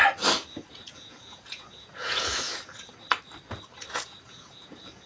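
Close-up mouth sounds of people eating with their hands: wet chewing clicks and smacks, two short breathy sounds at the start, and a longer breathy rush a little over one and a half seconds in.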